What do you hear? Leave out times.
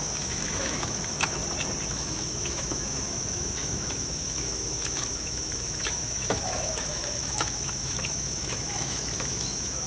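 Eating at a table: scattered short clicks and knocks of chopsticks, bowls and chicken bones over a steady low hum.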